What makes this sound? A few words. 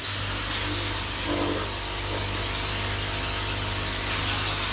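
foam sprayer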